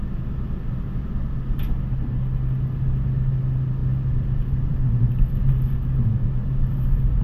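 Steady low hum of a refrigeration unit in cold storage, with a light click about one and a half seconds in from egg cartons being handled.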